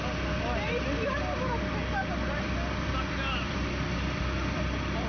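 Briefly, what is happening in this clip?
Steady drone of the air blower motor that keeps an inflatable jousting arena inflated.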